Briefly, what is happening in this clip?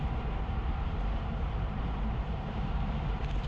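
Steady engine rumble and wind noise of a moving vehicle, heard on board at a constant cruising speed.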